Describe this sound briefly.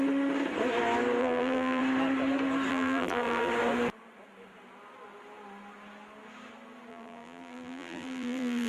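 Rally car engine revving hard at a stage start.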